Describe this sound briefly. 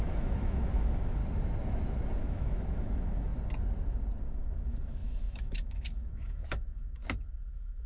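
Toyota LandCruiser 70 Series' 4.5-litre turbo-diesel V8 running steadily with a low rumble, no revving.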